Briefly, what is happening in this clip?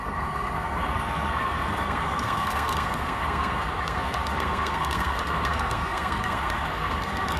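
Model 44 class diesel locomotives running with their train along the layout track, a steady mechanical hum.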